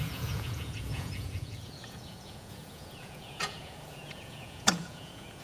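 Soft footsteps in grass, then two sharp knocks a little over a second apart, the second louder: a cant hook striking a pine log as it is set to roll the log. Faint bird chirps behind.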